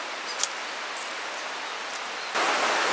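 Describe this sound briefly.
Rushing water of a bush stream, heard in a string of abrupt cuts: a softer steady rush.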